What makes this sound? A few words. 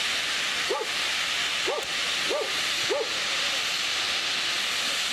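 gas leak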